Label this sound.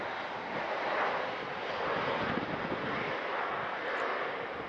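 jet airliner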